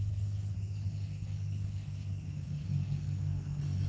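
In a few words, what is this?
motor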